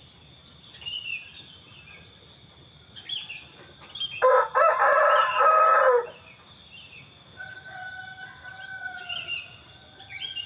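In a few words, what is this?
rooster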